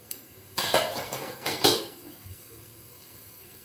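A steel spoon clinking against a frying pan and dishes, about four sharp clinks in the first two seconds. After that there is only a faint steady hiss of hot oil with tempering seeds and dals in the pan.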